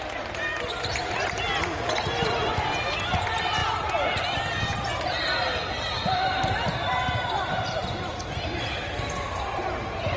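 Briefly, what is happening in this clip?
Basketball game in a large gym: a ball bouncing on a hardwood court amid players and spectators calling out, echoing in the hall.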